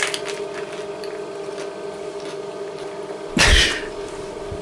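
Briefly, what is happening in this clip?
A woman chewing a bite of a bread roll filled with tuna and crisps, with a faint crunch, over a steady electrical hum.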